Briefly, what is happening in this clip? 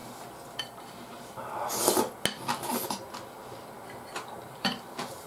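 Metal spoon clinking and scraping against a ceramic plate of curry rice: scattered light clinks.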